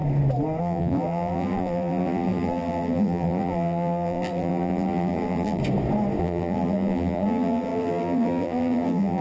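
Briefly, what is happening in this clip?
Renault Clio rally car's engine, heard from inside the cabin, driven hard.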